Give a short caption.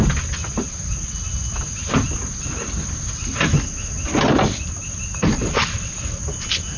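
Steady high-pitched drone of insects such as crickets, with a few irregular thumps and scuffs.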